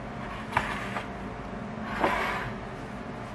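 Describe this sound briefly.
Yogurt being spooned from a tub into a plastic blender jar.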